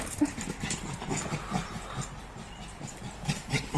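Soft, irregular patter and rustle of footfalls as a small Lhasa Apso–Shih Tzu cross dog runs across paving and onto grass, with a sharper tap near the end.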